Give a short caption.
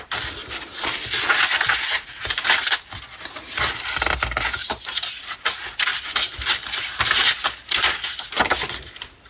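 Pages of a handmade junk journal of paper, card and envelopes being turned and handled: irregular paper rustling, rubbing and flapping.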